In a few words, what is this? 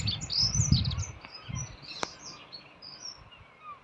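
birds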